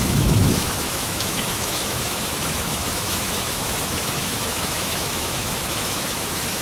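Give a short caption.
Steady heavy rain with low rolls of thunder.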